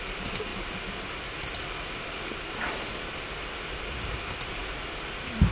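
Computer mouse button clicks: a few faint, sharp clicks spaced a second or more apart. A louder low thump comes near the end.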